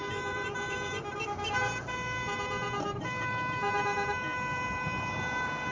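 Several car horns honking together: long held tones at different pitches overlapping, some broken into short repeated toots, over the low rumble of cars moving slowly.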